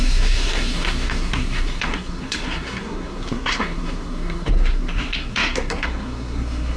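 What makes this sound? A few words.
pouring liquid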